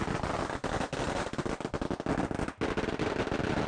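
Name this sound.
firecrackers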